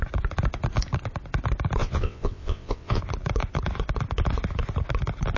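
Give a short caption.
Dry ASMR mouth sounds close to the microphone.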